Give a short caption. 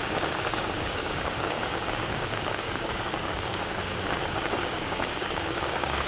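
Chickens simmering in sauce in a wok over a wood fire: a steady bubbling, spitting hiss.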